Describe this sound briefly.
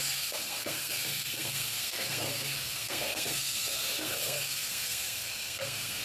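Raw rice and lentils sizzling in hot spiced oil in a metal pot, stirred with a metal spatula that scrapes against the pot in repeated irregular strokes over a steady frying hiss. This is the rice being sautéed (koshano) before water goes in.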